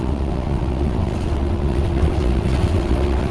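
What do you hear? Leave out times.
Inside the cabin of an Isuzu KL-LV280N1 city bus under way: the diesel engine and drivetrain running with a steady low road rumble.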